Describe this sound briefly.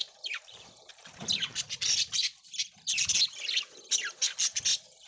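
A flock of budgerigars (budgies) chattering and warbling, a rapid high-pitched twittering that swells and fades in bursts.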